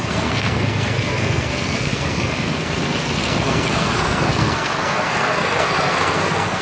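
A vehicle engine running steadily, with crowd voices talking over it.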